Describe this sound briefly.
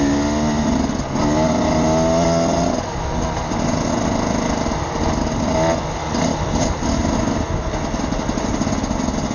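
Enduro motorcycle engine running while riding off-road.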